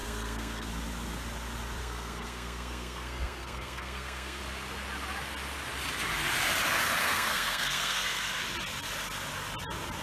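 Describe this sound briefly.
Cars driving through shallow floodwater on a road. An engine hums at low speed as one car pulls away.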